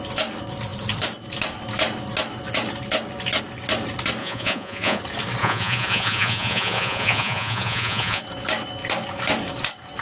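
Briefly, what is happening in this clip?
Dirty boiler water pouring from a drain valve into a plastic bucket, draining the steam boiler down to test its low-water cutoff.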